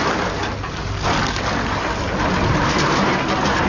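Reverse vending machines crushing empty aluminium drink cans and plastic bottles as they are fed in: a continuous crunching and crackling with many small clicks, growing louder about a second in.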